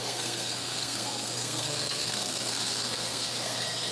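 Water running from a garden hose onto a tiled floor, a steady hiss.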